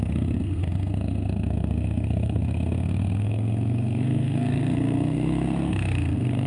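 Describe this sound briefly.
Harley-Davidson V-twin motorcycle engine accelerating hard.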